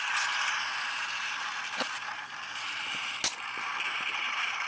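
A steady rushing hiss, broken by two sharp clicks: one about two seconds in and a louder one about three and a half seconds in.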